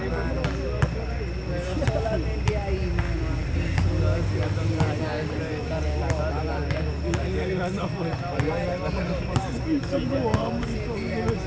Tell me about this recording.
Toma de audio / paisaje sonoro de la cancha de baloncesto de Los Alpes realizada con la grabadora Zoom H6 y el micrófono XY a 120° de apertura a las 8:40 pm aproximadamente. Cantidad media de personas al momento de la grabación, se puede apreciar el sonido de las personas hablando en las graderías, el pasar de unas motocicletas y el sonido de un balón de baloncesto rebotando a pocos metros de la grabadora. Sonido tónico: Personas hablando. Señal sonora: Motocicleta pasando.